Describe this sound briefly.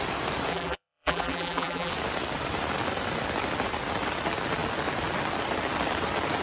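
Heavy rain pouring down on water and foliage, a steady unbroken hiss.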